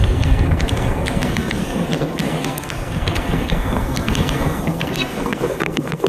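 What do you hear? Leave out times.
Rain falling, with many sharp drops tapping close to the microphone.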